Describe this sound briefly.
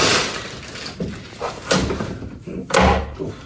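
Plastic wrapping rustling as a folded stroller is pulled from its cardboard box.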